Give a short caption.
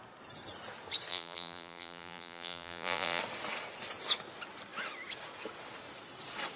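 High-pitched animal chirps.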